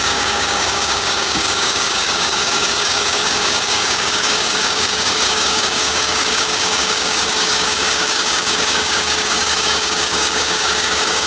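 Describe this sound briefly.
Electric stand-mounted core drill running under load, its large wet diamond core bit grinding down through asphalt: a steady motor whine over a dense grinding noise.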